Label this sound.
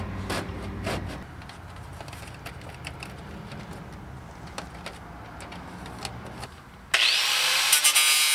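angle grinder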